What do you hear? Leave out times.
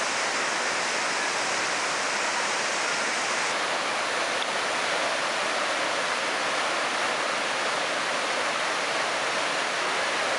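Shallow river rushing over rocks and rapids: loud, steady water noise whose tone shifts abruptly several times.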